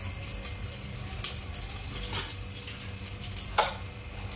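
Cumin seeds frying in hot oil in a pressure cooker: a steady sizzle with a few sharp crackles as the seeds begin to pop.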